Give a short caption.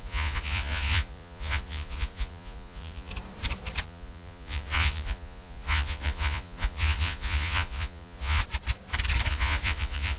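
Computer keyboard being typed on, a fast run of key clicks that eases off briefly a couple of times.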